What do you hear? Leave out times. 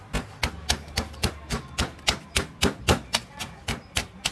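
Wooden pestle pounding chillies and garlic in a wooden mortar.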